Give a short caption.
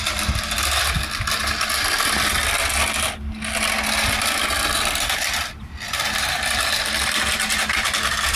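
Small electric motor and gears of a 1:18 scale toy remote-control Ferrari 458 Italia whirring as it drives over stone paving, cutting out and starting again several times.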